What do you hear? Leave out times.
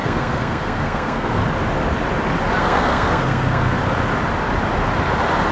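Steady road noise of a car driving, heard from inside the cabin: tyre and engine hum with a low rumble.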